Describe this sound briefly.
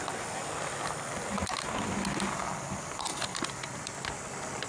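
HO-gauge model of an EF81 electric locomotive running on sectional track: a faint steady hiss of the motor and wheels.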